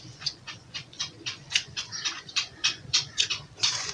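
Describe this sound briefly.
A person chewing fried bread pakoda with its crisp battered crust.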